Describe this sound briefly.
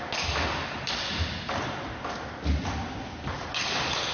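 Table tennis rallies.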